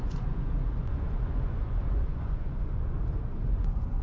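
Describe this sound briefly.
Car driving on the road: steady engine and road rumble.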